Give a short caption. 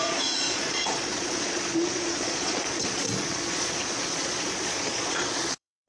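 Chicken pieces deep-frying in oil in a nonstick pan, a steady sizzle, with metal tongs clicking against the pan as the pieces are turned.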